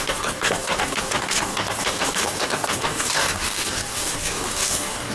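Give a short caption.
Knife chopping a green fruit on a cutting board.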